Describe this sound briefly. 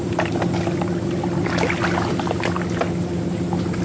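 A steady low hum runs throughout, with scattered taps, scrapes and brief rustles as a child digs with a stick around a plastic bucket on a sandy, rocky shore.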